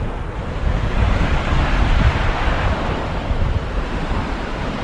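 Small waves washing up onto a sandy beach, the surf swelling about two seconds in, with wind buffeting the microphone.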